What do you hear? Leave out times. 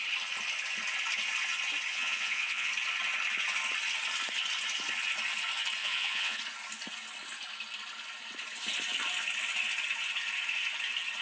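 Water from a pump's delivery hose pouring and splashing into a partly filled water tank, a steady rushing splash.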